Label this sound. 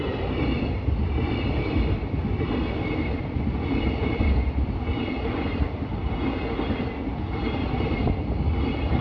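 freight train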